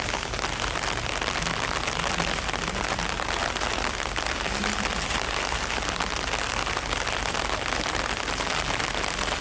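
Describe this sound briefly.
Steady rain falling on wet sand and concrete, an even hiss that does not change.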